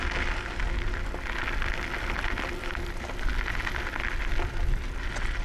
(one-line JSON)
{"title": "Medeniai, Lithuania, biking", "date": "2013-07-07 14:40:00", "description": "biking in the wind", "latitude": "55.50", "longitude": "25.68", "altitude": "163", "timezone": "Europe/Vilnius"}